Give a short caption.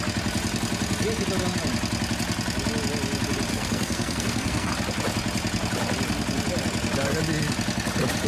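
A small engine running steadily with an even, rapid pulse, with no change in speed.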